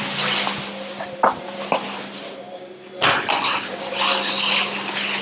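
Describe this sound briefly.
Two grapplers in cotton kimonos running through a takedown to the mat: the gi fabric rustles, feet shuffle on the mats, and a few sharp thuds land through the sequence.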